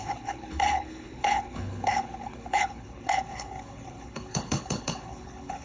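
A silicone spatula scraping sweetened condensed milk out of an open metal can, in repeated strokes about every half second with a short ringing note from the tin on each stroke. Near the end come four sharp clicks in quick succession.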